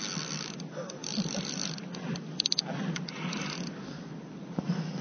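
Spinning reel ratcheting in several short bursts while a hooked sea trout is played close in, the longest and loudest burst right at the start, with a quick run of clicks about two and a half seconds in.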